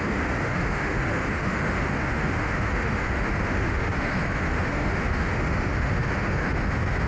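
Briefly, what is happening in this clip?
Steady, even rushing of a tall mountain waterfall's falling water.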